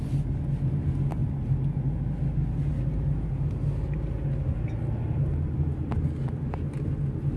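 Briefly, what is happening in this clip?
Car engine and road noise heard inside the cabin of a moving car: a steady low rumble.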